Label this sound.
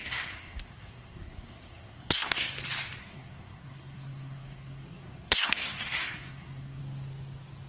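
rifle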